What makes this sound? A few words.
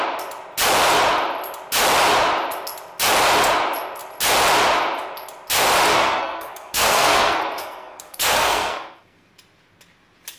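pistol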